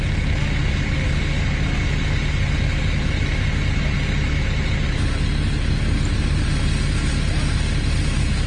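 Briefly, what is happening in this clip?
Fire engine's motor running steadily at the scene, a constant low hum with an even rushing noise over it.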